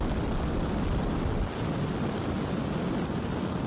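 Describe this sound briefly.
Loud wind rush and propeller noise on a camera mounted under a radio-controlled model plane in flight.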